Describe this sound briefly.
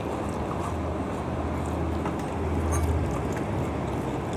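Steady rushing background noise with a low hum that swells now and then, and faint small clicks of hand-eating from a plate.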